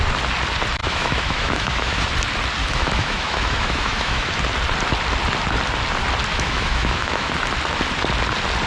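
Heavy rain falling steadily: a dense hiss of drops with many small scattered ticks.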